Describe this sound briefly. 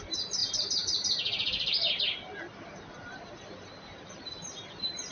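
Songbird singing.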